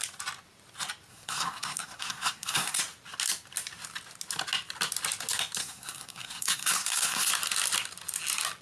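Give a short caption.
Cardboard and paper packaging being handled.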